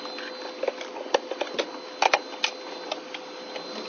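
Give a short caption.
Sharp knocks and clatter of plastic containers and shelving being handled and set down on a stall counter, some knocks in quick pairs, over a steady hum.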